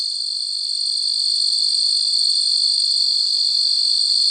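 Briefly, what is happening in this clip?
A steady high-pitched whine runs throughout.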